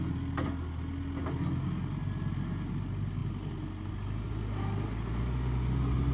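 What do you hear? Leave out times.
Kubota tractor's diesel engine running as the tractor drives about.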